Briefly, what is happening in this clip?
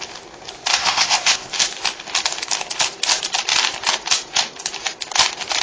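A 3x3 Rubik's cube being turned quickly by hand.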